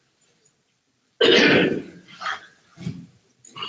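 A person coughing once, loudly and suddenly, about one and a half seconds in, followed by a few fainter short sounds.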